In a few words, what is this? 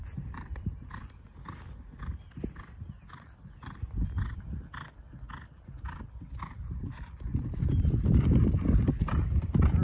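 horse hooves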